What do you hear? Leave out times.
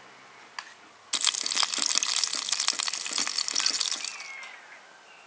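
Enamel pots set down on the metal top of a wood stove with a few sharp clinks.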